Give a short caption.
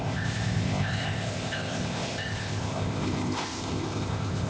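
Freight train rolling past: a steady low rumble of steel wheels on rail under container cars.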